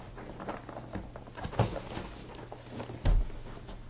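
Cardboard packaging being handled and opened: a few light knocks and taps, with a dull thump a little over three seconds in, over a steady low hum.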